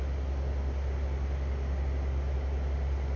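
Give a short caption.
A steady, unbroken low mechanical hum, like a machine or engine running at constant speed.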